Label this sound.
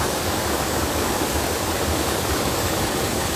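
waterfall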